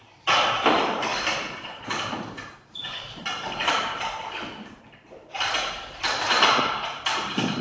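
Heavy battle rope slapping the floor as it is whipped in waves, the hits coming unevenly about once a second, each one trailing off.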